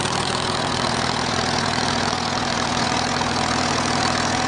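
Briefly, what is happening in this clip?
Wisconsin Model THD gas engine running steadily under load, with a thin steady whine over it, while the conveyor's hydraulics fold the upper extension down.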